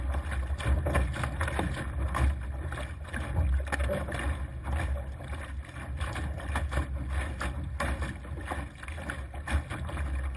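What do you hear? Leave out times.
Wind buffeting the microphone over the steady rush and splash of waves against a Laser dinghy's hull as it sails hard through choppy water.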